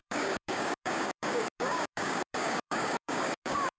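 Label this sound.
background noise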